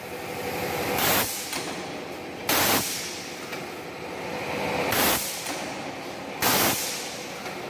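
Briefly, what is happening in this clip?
DIN rail roll-forming line running automatically.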